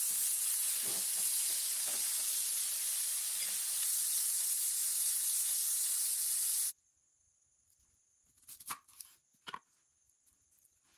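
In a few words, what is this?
frying, knife chopping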